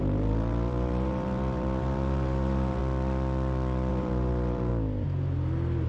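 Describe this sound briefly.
UTV engine running hard on the dunes.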